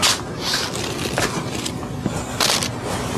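A cloth blanket being drawn up and settled over a patient on an exam table: a few short, soft rustles, the loudest about two and a half seconds in.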